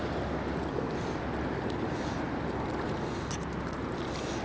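Steady rush of river current flowing over rocky shallows, with a few faint ticks about three and a half seconds in.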